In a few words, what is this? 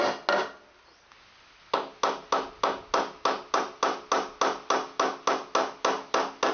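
hammer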